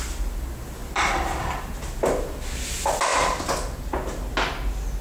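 Plastic containers handled on a tiled floor: a tub and a plastic bottle of paint set down and knocked about in several sharp knocks and clicks, the loudest just past the middle, as a tight bottle cap is worked at.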